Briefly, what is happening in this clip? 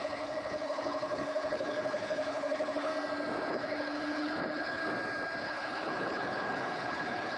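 Electric bike motor whining at a steady pitch that drifts slightly up and down with speed, over a rushing noise of wind and tyres on pavement.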